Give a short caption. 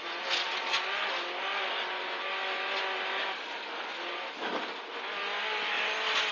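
Subaru Impreza WRX STI rally car's turbocharged flat-four engine, heard from inside the cabin, revving hard and shifting repeatedly at full stage pace on snow, its pitch climbing and dropping with each gear change over steady road noise. Several sharp knocks cut through.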